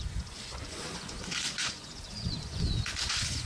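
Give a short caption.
African elephants stirring up dry dust and dirt with their feet and trunks: four short rasping whooshes.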